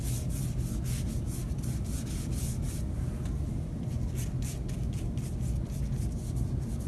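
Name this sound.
paintbrush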